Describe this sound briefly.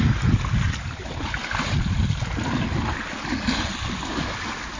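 Horses wading through shallow sea water, their legs splashing and sloshing, with uneven gusts of wind buffeting the microphone.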